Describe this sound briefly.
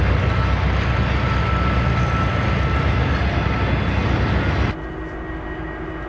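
Diesel-hauled freight train rolling past, a loud steady rumble of locomotive engines and rolling cars. It drops abruptly to a quieter, even diesel locomotive engine drone.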